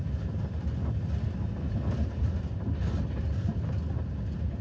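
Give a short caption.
Train running at speed, a steady low rumble, heard from the cab.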